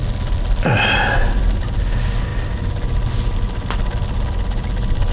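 Small homemade Newman motor running steadily: a magnet rotor spinning on a straightened-paperclip axle in paperclip bearings over a wire coil. A brief rush of noise comes about a second in, and a single click near the middle.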